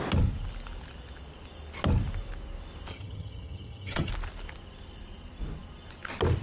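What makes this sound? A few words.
knocking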